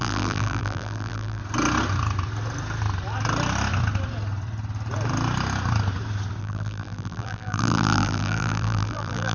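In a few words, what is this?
ATV engine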